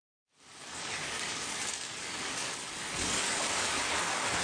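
Pan fire of burning cooking oil on a stovetop, flames making a loud, steady noise that comes in shortly after the start and swells louder about three seconds in.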